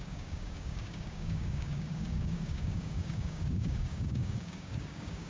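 Wind buffeting the microphone, a low rumble that grows through the second half and swells twice near the end.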